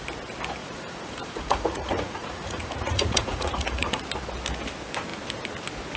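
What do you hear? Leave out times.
A screw being driven by hand with a screwdriver through a plastic reel's hub into a wooden dowel: small clicks and scrapes of the tool and parts.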